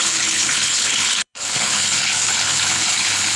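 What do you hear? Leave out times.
Kitchen utensils clinking and scraping against pots and pans, with stirring, during cooking.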